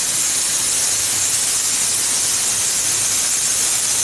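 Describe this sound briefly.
Pressure cooker whistling.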